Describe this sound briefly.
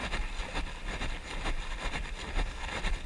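Wind buffeting an action camera's microphone, a steady low rumble.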